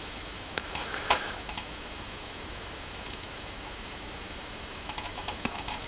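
Computer mouse clicking: a string of irregularly spaced single clicks while faces are picked one by one in CAD software, over a steady low hum and hiss.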